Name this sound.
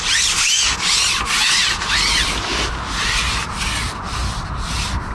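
bird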